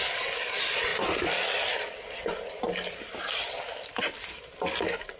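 Wooden spoon stirring pre-boiled mutton pieces into fried onions and spices in a steel pot. There is a frying sizzle that fades after about two seconds, and several sharp knocks of the spoon against the pot.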